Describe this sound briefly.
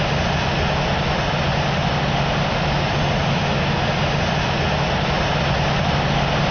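Steady cabin noise of a Boeing 737-700 with its CFM56-7B turbofans running: an even rush of engine and air noise over a constant low hum.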